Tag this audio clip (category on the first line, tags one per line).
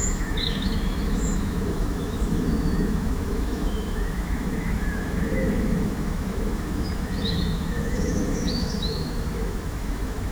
Soundscapes > Nature
field-recording
natural-soundscape
meadow
soundscape
alice-holt-forest
nature
phenological-recording
raspberry-pi